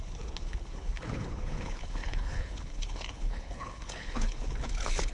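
Mountain bikes rolling over a packed dirt trail: a steady rumble of wind on the microphone with scattered clicks and rattles from the tyres and bikes.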